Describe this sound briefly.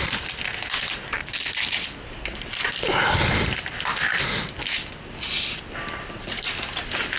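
Foil trading-card pack wrappers crinkling and tearing as packs are ripped open.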